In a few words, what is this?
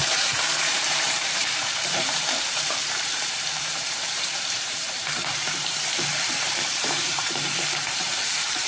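frying food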